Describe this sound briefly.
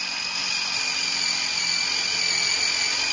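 DeWalt DCF887 cordless impact driver spinning a Hercules hex-shank drill bit at full speed into 304 stainless steel, lubricated with oil. It makes a steady high whine whose pitch sags slightly. The driver is not impacting, because there is not yet enough resistance to make the hammer mechanism engage.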